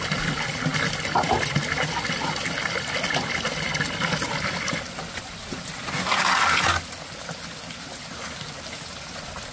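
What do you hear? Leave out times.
Water trickling and pouring steadily, with a few short splashes or knocks.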